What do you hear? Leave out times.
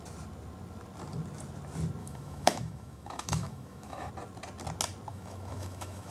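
Cardboard toy packaging being cut open with a small hand cutter: irregular sharp clicks and ticks of the blade and card.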